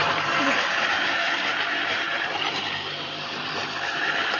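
Homemade electric grass cutter, an electric motor mounted on a wooden deck, running steadily as it cuts through the lawn.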